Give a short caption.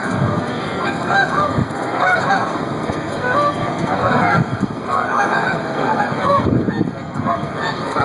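A flock of geese flying overhead, many honking calls overlapping one another without pause, over a steady low background rumble.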